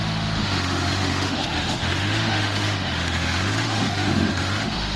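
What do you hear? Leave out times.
Force Abhiman 27 HP 4x4 mini tractor's engine working under load as it struggles to drive out of the spot where it is stuck.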